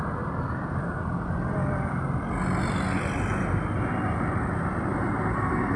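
Steady outdoor road-traffic noise with wind rumbling on a phone microphone. Something passes, louder and brighter, from about two and a half seconds in.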